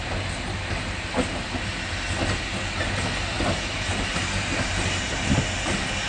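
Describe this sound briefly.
Strasburg Rail Road No. 90, a 2-10-0 Decapod steam locomotive, approaching and running past close by: steam hissing and running gear clanking.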